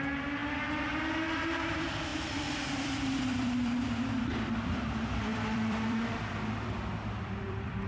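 Engine of a passing vehicle, its pitch rising slightly and then falling slowly over several seconds as it goes by, over a steady low traffic hum. A single sharp click comes about four and a half seconds in.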